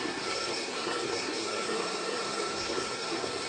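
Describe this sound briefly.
CNC router with a DeWalt router as its spindle, running steadily with its vacuum dust extraction while it mills a carbon fiber sheet: a constant motor whine over a steady rush of suction.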